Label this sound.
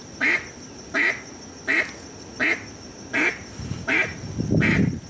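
duck call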